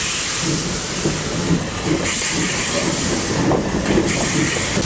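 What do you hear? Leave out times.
Steam hissing on a Dübs-built Cape Government Railways 6th Class steam locomotive, heard from inside its cab. The hiss steps up and down abruptly a few times.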